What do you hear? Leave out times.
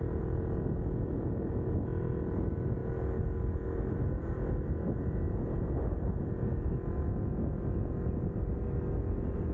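Kawasaki Ninja 250R parallel-twin engine running at steady revs through aftermarket headers and exhaust while riding, over a dense low rumble.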